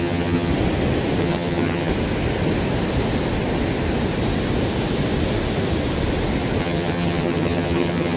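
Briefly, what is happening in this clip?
Steady, constant rush of river water pouring over a concrete weir.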